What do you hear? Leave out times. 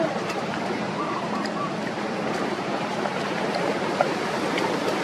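Steady outdoor background hiss, fairly quiet, with a few faint brief squeaks and ticks.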